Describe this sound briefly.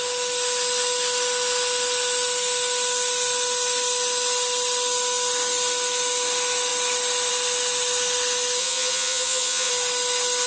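Small electric cleaning tool's motor running steadily: a constant whine with a rush of air from its nozzle.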